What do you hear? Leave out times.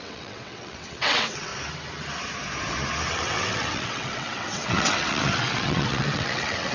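Large diesel farm tractors driving past one after another.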